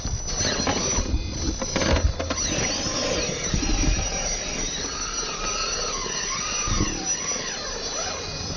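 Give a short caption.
1:10-scale RC rock crawler's electric motor and gear drive whining, the pitch rising and falling as the throttle is worked.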